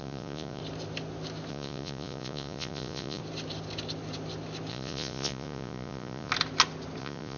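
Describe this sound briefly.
Scattered light metal clicks and taps of bolts being set and started by hand into the engine, in a few small clusters, over a steady low hum.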